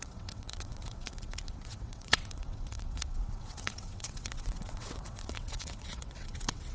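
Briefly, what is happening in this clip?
Wood bonfire crackling, with irregular sharp snaps over a faint low rumble.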